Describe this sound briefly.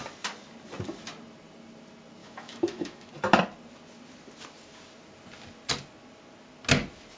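Kitchen clatter: irregular knocks and clinks of dishes and utensils being handled, some of them sharp, over a faint steady hum.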